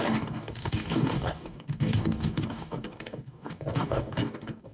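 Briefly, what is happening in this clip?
Small knife and hands working at the underside of a live Dungeness crab in a stainless steel sink: an irregular run of clicks, taps and scrapes of blade and hard shell against shell and steel.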